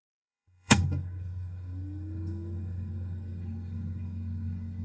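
Apple Macintosh SE/30 being switched on: a sharp click of the power switch about a second in, then the machine's steady low hum, with a tone that rises in pitch over a second or so and settles. No startup chime sounds, a fault the owner puts down most likely to failed capacitors.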